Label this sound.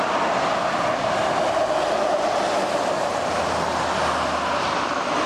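road traffic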